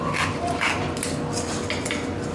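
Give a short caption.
Pepper grinder being twisted by hand.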